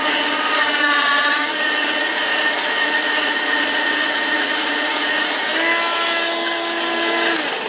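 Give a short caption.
Benchtop mini lathe running with a steady whine while polishing compound is worked onto a spinning titanium ring. The whine shifts in pitch a few times.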